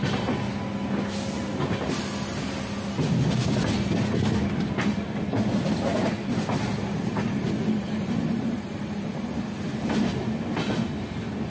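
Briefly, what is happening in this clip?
Passenger coach's wheels running over the track as an express train pulls out of a station, with irregular clicks and clatters over rail joints and points above a steady running hum.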